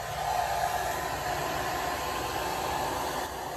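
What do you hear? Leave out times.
Handheld heat blower (hot-air gun) running steadily, blowing hot air onto a phone's LCD to soften the adhesive along its edges.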